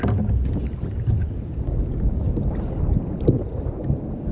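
Wind rumbling on the microphone, with a few light knocks.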